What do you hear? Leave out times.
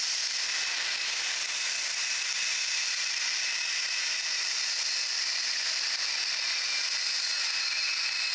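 Twin Pratt & Whitney Canada JT15D turbofans of a Cessna Citation II business jet running at taxi power: a steady high-pitched whine over a hiss.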